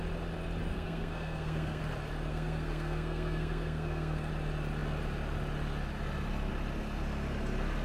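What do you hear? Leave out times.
CFMoto CForce 450 ATV engine running while ridden, with a deep exhaust note; the engine speed rises and falls a few times.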